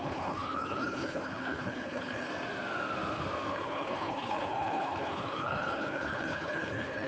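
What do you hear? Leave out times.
An emergency vehicle's siren wailing.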